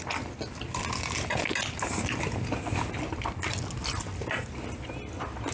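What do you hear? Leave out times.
Forks and spoons clinking and scraping on plates while spaghetti and fried chicken are eaten, in many short irregular clicks.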